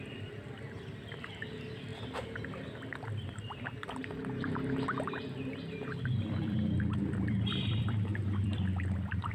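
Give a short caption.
Water splashing and lapping, with many small sharp clicks.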